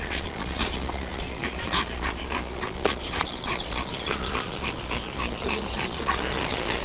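A large dog panting in short, irregular breaths while it runs and retrieves a toy.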